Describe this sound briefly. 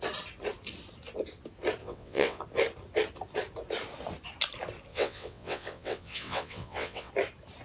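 A person chewing and biting food close to the microphone, with crunchy bites of raw cucumber among mouthfuls of rice and curry.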